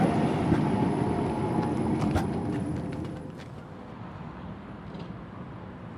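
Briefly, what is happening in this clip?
Škoda 15T ForCity electric tram approaching and passing close by on its rails.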